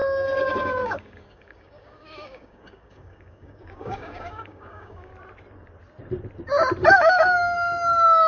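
A rooster crowing twice: the tail of one long crow ends about half a second in, and a second crow of about two seconds comes near the middle, its last note held steady. Quieter clucking and goat calls fill the gaps.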